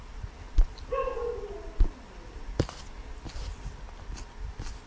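Computer mouse clicking: a sharp click about a second in, further clicks at about two seconds and just under three, then a few fainter ticks. Just after the first click comes a short, slightly falling whine.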